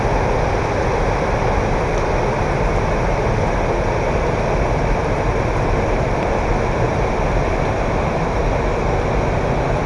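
Steady rushing roar of a wide, multi-tiered waterfall pouring over rock shelves.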